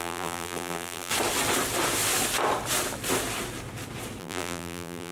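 Thin plastic carry-out bag rustling and crinkling in a run of sharp crackles as a takeout container is packed into it, busiest at first and thinning out near the end.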